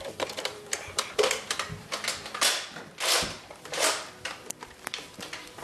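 Nerf blasters being primed and fired during a play fight: an irregular run of clicks, knocks and sharp pops, busiest and loudest in the middle.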